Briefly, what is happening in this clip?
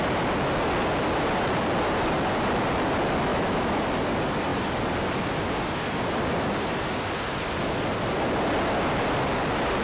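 Steady, loud rushing hiss on a gliding FPV plane's onboard audio, with no motor sound: the motor is idle while the plane dives.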